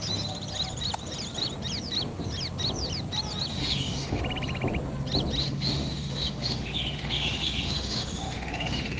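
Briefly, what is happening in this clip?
Dense, unbroken bird chirping: bulbul lure calls from an MP3 speaker, used to draw sooty-headed bulbuls to lime sticks. A low steady hum runs underneath.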